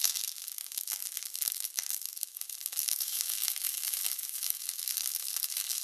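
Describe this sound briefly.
Hot oil sizzling and crackling in a tiny metal frying pan as small pieces of food fry in it, a steady hiss dotted with many small pops.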